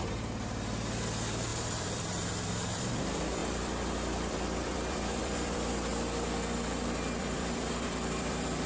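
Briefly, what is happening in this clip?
Norwood HD36 portable bandsaw mill: the engine runs steadily at a low speed.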